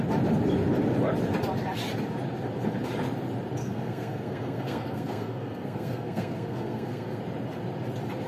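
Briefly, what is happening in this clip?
Siemens VAL 208 NG metro train standing in a tunnel, its onboard equipment giving a steady running noise that swells a couple of times.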